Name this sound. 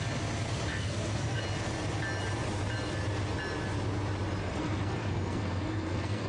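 freight train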